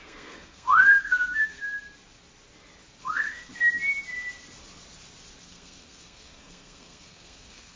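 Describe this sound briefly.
A person whistling three short snatches of tune, a few notes each.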